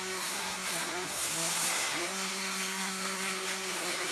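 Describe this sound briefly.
A 15 lb combat robot driving around with its weapon spinning: a steady whine from the brushless outrunner weapon motor and its belt-driven spinner, over the hum of the BaneBots RS550 drive motors and P60 planetary gearboxes. The weapon's pitch wavers and dips briefly now and then, as the weapon slows when the drive speeds up on a single battery.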